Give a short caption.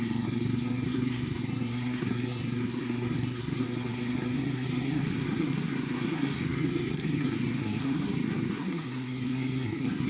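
CFMoto CForce 600 ATV's single-cylinder engine running steadily as the quad rides along a dirt forest track.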